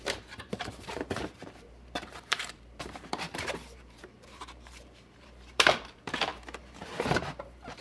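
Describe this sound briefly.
Cardboard box being opened and handled by hand: flaps pulled apart and cardboard scraping and rubbing, broken by irregular sharp knocks.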